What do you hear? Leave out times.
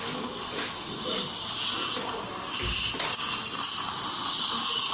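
Dental suction (saliva ejector) running in a patient's open mouth.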